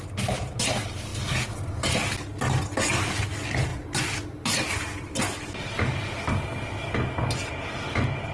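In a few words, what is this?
stirring pot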